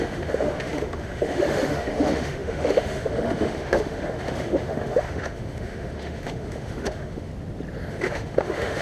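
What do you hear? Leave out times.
Shallow river water sloshing and splashing irregularly close by, with wind rumbling on the microphone, while a hooked steelhead is played in at the water's edge.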